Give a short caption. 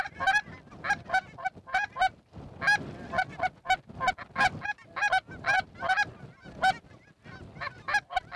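Geese honking.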